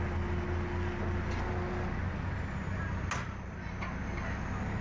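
Engine running steadily at idle, with one sharp, loud knock a little over three seconds in.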